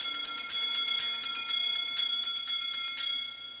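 A bell ringing rapidly, about five strikes a second, answering the séance call to give a hint by ringing a bell. The ringing stops shortly before the end.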